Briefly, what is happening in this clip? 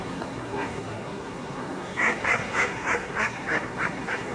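Mallards quacking.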